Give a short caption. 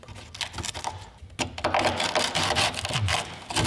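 Screwdriver tip scraping and picking at a rusted body corner of a VW Corrado G60.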